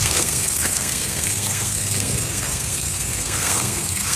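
Water spraying and splashing out of a boat motor's lower unit onto grass while it is flushed with a garden hose, a steady hiss, with a low steady hum underneath from the motor idling on the hose.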